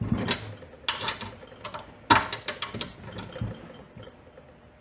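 Click-type torque wrench ratcheting in three short runs of clicks as a mounting-plate bolt is run down toward its 20-pound setting, before the wrench's release click.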